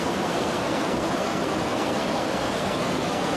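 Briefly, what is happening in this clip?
Steady rush of the Kurobe River's flowing water.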